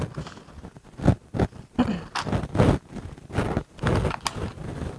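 Short, irregular rustles and scrapes of someone handling materials out of view, a few of them louder than the rest.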